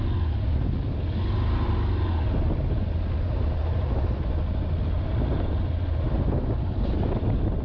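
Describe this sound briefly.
Motorcycle engine, the small single-cylinder of a Honda Hornet 2.0, running steadily at low speed while riding a rough gravel track, with wind on the helmet microphone.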